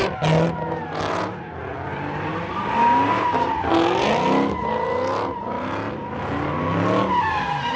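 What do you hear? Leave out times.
Cars, among them a Dodge Charger, doing donuts and burnouts: engines revving up and down over and over while the tyres squeal almost without a break.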